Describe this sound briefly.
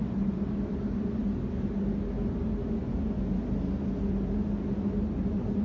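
Paint spray booth ventilation running: a steady low hum of moving air and fans.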